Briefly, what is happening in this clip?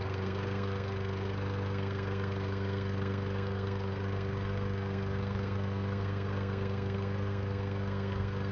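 Toro 22" Recycler walk-behind lawn mower's single-cylinder engine catching on a recoil pull-start, after priming for its first start following winter storage.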